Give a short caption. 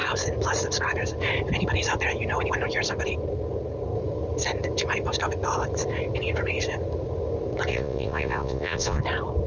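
Close-miked mouth sounds: soft lip smacks and wet tongue clicks, scattered and irregular, mixed with faint whispering.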